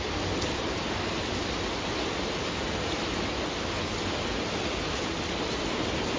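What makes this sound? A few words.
rain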